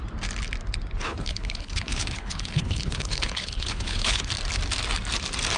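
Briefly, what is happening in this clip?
Foil snack pouch from a one-chip challenge crinkling and crackling as it is twisted and torn open by hand, in many small irregular crackles.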